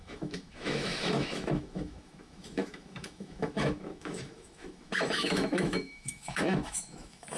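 Handling noises from an RC boat's plastic hull and its cooling-water hose: scattered knocks, clicks and rubbing as the oiled hose is pushed through a tight hole.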